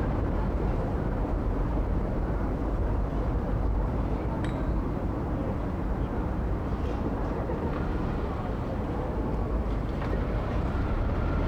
Berlin: Vermessungspunkt Maybachufer / Bürknerstraße - Klangvermessung Kreuzkölln ::: 29.05.2011 ::: 00:07
Berlin, Germany, 29 May 2011